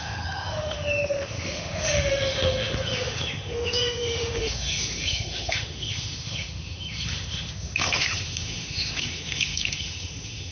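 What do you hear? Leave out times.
Rural outdoor ambience: a low steady rumble with birds chirping.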